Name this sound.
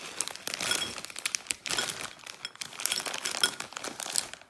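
plastic bag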